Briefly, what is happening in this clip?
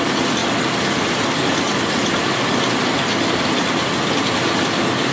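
Textile doubling machines running: a steady, loud whirr of many spinning spindles and their drive gear, with a constant low hum underneath.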